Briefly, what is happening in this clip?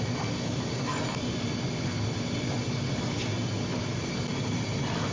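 Steady low mechanical hum of running machinery, with a few faint clinks.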